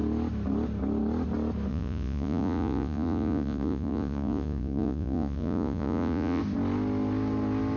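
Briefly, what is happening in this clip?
ATV engine running under load on a dirt trail, its revs rising and falling with the throttle. The pitch climbs.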